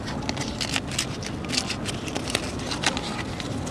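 A small folded slip of paper crinkling and rustling as it is unfolded by hand: a string of sharp, irregular crackles over a steady low background noise.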